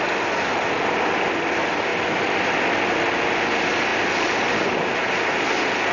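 Car driving at a steady speed, heard from inside: a constant drone of engine and tyre noise on the asphalt, with no change in pitch or loudness.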